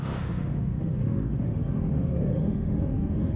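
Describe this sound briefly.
Several dirt-bike engines revving and passing, their pitch rising and falling as riders work the throttle through muddy woods trail.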